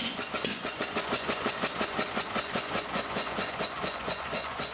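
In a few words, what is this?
stationary engine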